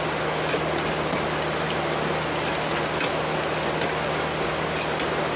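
A handful of small, sharp clicks and taps, about five, from the rubber inner dust boot and shifter parts being worked back into place by gloved hands, over a steady hiss.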